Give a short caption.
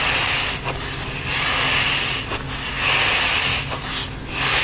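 Textured slime with a coarse, granular coating being pressed and squeezed between fingers, giving a crackling hiss.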